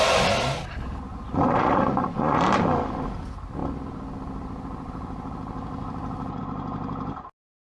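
Engine sound simulator on a Tamiya TT-02 1/10 RC car playing a recorded car engine: it runs loudly at first, gives two quick revs about one and a half and two and a half seconds in, then settles to a steady idle that cuts off suddenly near the end.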